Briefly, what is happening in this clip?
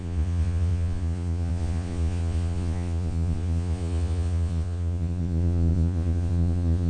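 Engines of a fast passenger ferry running steadily under way at speed, heard inside the cabin as a loud, even, low drone.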